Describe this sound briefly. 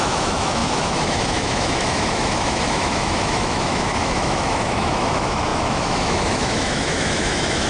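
Water discharging through a dam's open gates into the tailwater below: a loud, steady rush of white water.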